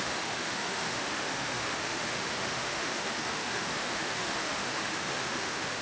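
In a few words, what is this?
stream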